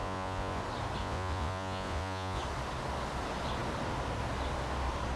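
Outdoor background: a steady low rumble with faint, short bird chirps scattered through.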